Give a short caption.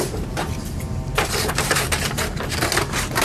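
Rapid, irregular clicking and tapping from paper and wooden popsicle sticks being handled and pressed together on a tabletop.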